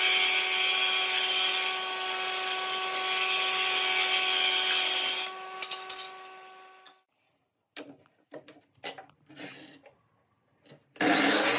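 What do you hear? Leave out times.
A benchtop table saw runs and cuts a strip of pine.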